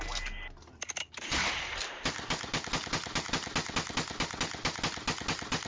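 Gunfire: a few separate shots, then from about two seconds in a rapid, even string of rifle shots, about seven a second, that stops near the end.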